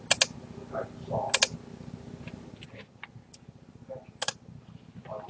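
A computer mouse clicking several times, sharp separate clicks with some in quick pairs.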